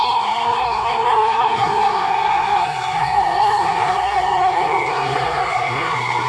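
Fire truck siren sounding, its pitch falling slowly and steadily. A second siren starts to rise near the end.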